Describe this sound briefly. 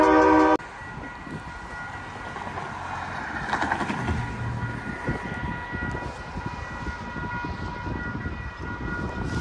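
Diesel locomotive horn sounding two blasts.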